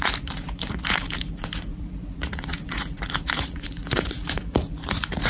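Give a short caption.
Handmade fidget toy being squeezed and handled.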